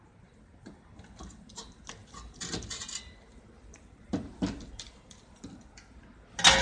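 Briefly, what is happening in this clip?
Screwdriver working screws out of an HP computer power supply's sheet-metal casing: scattered small clicks and metal clinks as screws turn and parts are handled.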